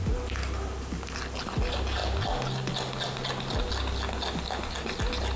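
A spoon stirring thick cream of rice and blueberries in a glass bowl, with frequent small clicks and scrapes of the spoon against the glass.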